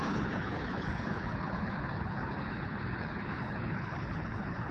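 Steady road traffic noise from passing cars, with one car fading away in the first second.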